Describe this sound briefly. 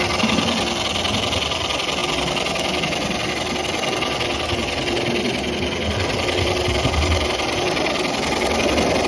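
Gauge 1 electric model tram engine running along the track under power: a steady mechanical running noise of its motor and wheels on the rails.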